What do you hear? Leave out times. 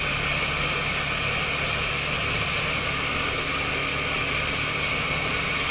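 ISEKI TJV semi-crawler tractor heard from inside its cab while it drives steadily along a paved road: the engine runs evenly with a steady high whine, mixed with the running noise of the crawler tracks, which the driver finds a little worrying.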